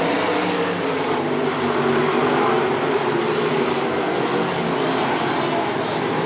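305 sprint cars' V8 engines racing at speed, a loud steady drone from the cars on track.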